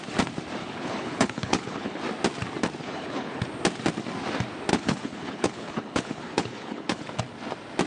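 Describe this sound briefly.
Fireworks display.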